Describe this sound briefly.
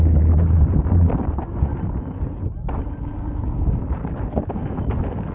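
Wind buffeting the microphone over the crunch and rattle of an electric unicycle's tyre rolling on loose gravel.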